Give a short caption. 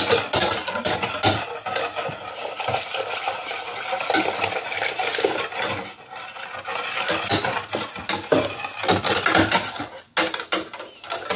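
Wire balloon whisk beating a thin milk-and-cornstarch custard mixture in a stainless steel pot, the wires clinking and scraping against the pot's sides. A few separate clinks come first.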